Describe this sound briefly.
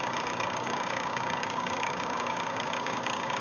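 A steady mechanical hum with hiss that does not change and has no distinct sounds in it.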